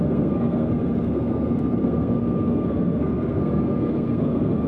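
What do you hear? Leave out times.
Cabin noise inside a Bombardier CRJ-900 airliner in descent: the steady drone of its rear-mounted GE CF34 turbofan engines and rushing airflow, with a constant low hum and a thin high whine over it.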